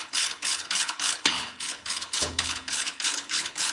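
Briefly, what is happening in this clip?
Hand socket ratchet clicking rapidly as it is swung back and forth, tightening the bolt that fastens the battery ground cable to the steel chassis frame.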